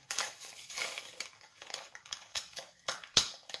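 Packaging of a glass paint marker being handled and opened: irregular crinkling and crackling with sharp clicks, the loudest about three and a half seconds in.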